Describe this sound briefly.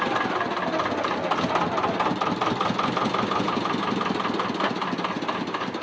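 Thwaites Tusker tractor-backhoe engine running loud and steady as the machine drives along.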